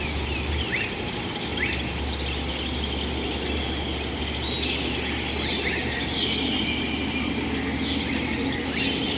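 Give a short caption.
Scattered short bird chirps and trills over a steady outdoor background hiss, with a low hum that comes and goes.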